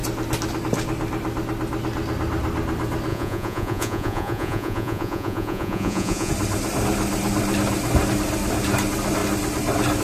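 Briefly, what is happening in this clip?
Edesa front-loading washing machine starting its spin cycle with a broken drum spider: a steady low mechanical hum throughout.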